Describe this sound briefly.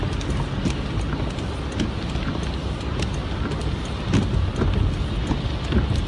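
Inside a car driving in heavy rain: the engine and the tyres running on a wet road make a steady low rumble, with raindrops ticking on the car.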